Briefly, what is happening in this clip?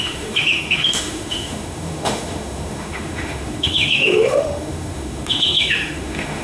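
Ducklings peeping.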